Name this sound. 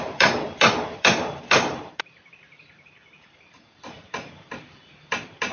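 hammer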